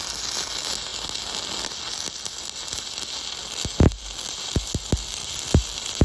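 Stick-welding arc burning a 7018 electrode along a steel plate in the flat position: a steady frying hiss, with a handful of sharp pops in the second half.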